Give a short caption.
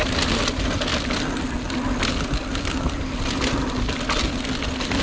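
Mountain bike rolling fast down a dirt singletrack, heard from the rider's own camera: a steady rush of tyre and wind noise with frequent small knocks and rattles as the bike goes over the trail.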